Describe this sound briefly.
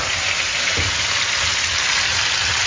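Sliced bell peppers and zucchini sizzling in oil in a frying pan as they are stirred with a wooden spoon.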